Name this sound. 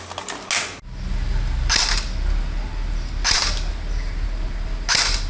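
airsoft rifle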